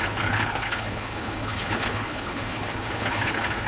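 Wet concrete being tipped from a wheelbarrow and worked into the footings of a plastic flume: three rough scraping, sliding bursts over a steady low mechanical hum.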